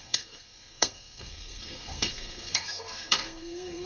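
Metal spatula stirring food frying in a metal kadai, clinking sharply against the pan five times over a steady sizzle.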